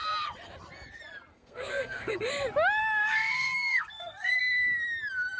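A girl screaming on a fairground ride: a few short, wavering screams, then two long, high screams, each held for over a second.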